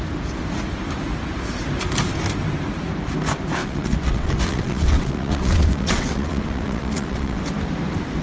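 Footsteps crunching in fresh snow, a handful of short crisp crunches scattered over a steady low rumble.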